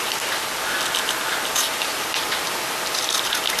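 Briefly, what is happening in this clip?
A knife shaving wood off a triangular pencil.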